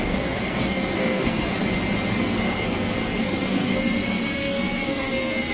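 A loud, steady mechanical whir with a thin high whine held over it.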